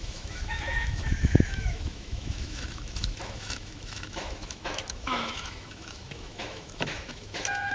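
Chickens calling in the background: a rooster's crow about half a second in, with shorter clucks later. Soft clicks and rustles of fingers mixing rice on a plate run underneath.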